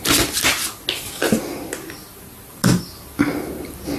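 A deck of tarot cards being shuffled by hand: a series of short, sharp card slaps that come quickly at first, thin out after about a second, and end with a single loudest slap near three seconds in.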